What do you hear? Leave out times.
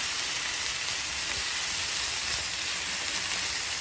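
Raw chicken tenderloins sizzling in avocado oil on a hot Halo flat-top griddle.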